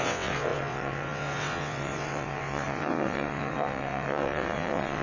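Backhoe loader's diesel engine running steadily under hydraulic work, with a few faint knocks.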